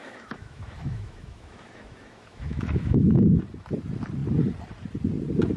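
Footsteps on a sandy beach path, heard as a run of low thuds about two a second that starts about two and a half seconds in; faint before that.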